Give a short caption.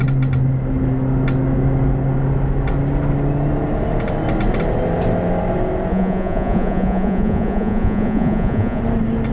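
Ford Fiesta ST's turbocharged four-cylinder engine heard from inside the cabin at track pace. Its note climbs and drops back again and again as it accelerates, changes gear and slows for corners, over a constant low rumble of road noise.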